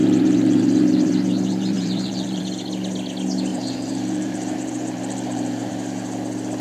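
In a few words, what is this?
jet boat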